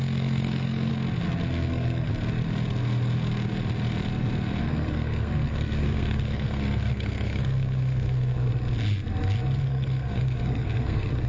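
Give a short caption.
KTM RC8 V-twin engine running steadily at road speed, heard from the rider's seat with wind rushing past.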